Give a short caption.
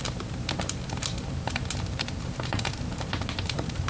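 Wood fire crackling and popping: irregular sharp snaps of uneven strength over a low steady rumble.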